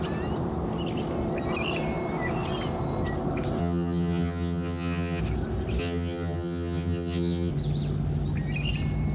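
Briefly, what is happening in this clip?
Small birds chirping now and then over a steady low hum of outdoor background noise.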